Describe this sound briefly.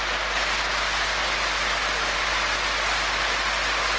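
A waterfall pouring down a rock face into a pool, giving a steady, even rushing of water.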